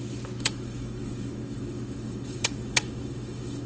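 Steady low electric hum of a reef aquarium's running pumps and equipment, with four short, sharp clicks, two of them close together near the end.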